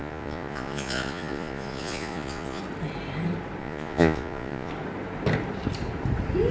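Cola poured from a plastic bottle into a glass, with the bottle and dishes knocking on the tabletop; the sharpest knock comes about three and a half seconds in.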